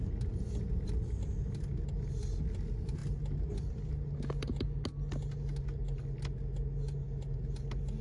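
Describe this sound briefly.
Car cabin noise while driving: a steady low rumble of engine and tyres on the road.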